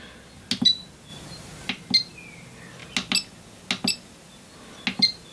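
Menu keys of a Graupner HoTT pistol-grip radio transmitter being pressed, about five presses a second or so apart, each a quick double click, some with a short high beep.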